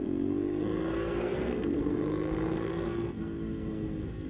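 Ducati motorcycles accelerating hard through the gears, the 2015 Diavel with its full Termignoni race exhaust running alongside, over wind rush. The engine note climbs steadily, then drops at upshifts twice near the end.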